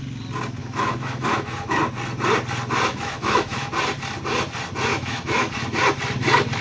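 Handsaw cutting a thin wooden slat resting on a sawhorse, in steady back-and-forth strokes of about two a second, starting about half a second in.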